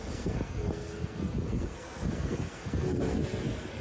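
Wind buffeting the phone's microphone outdoors, an uneven low rumble coming in gusts.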